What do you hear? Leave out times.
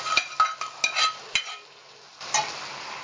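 A spatula stirring and mashing boiled raw banana with onion and green chilli in a frying pan, scraping and clinking against the pan over a light sizzle of frying.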